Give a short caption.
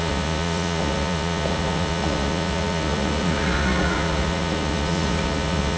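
A steady electrical mains hum on the sound feed.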